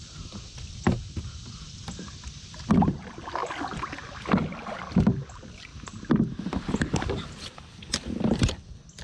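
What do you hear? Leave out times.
Irregular knocks and thumps on a plastic sit-on-top fishing kayak as gear is handled and bumped against the hull, about a dozen sharp hits at uneven intervals.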